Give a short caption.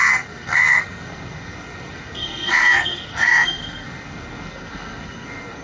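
House crow cawing.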